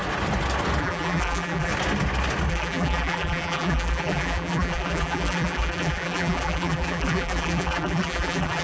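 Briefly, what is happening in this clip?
Heavy rain drumming on a car's roof and windscreen, heard from inside the cabin, over the car's engine and the sweep of the wipers.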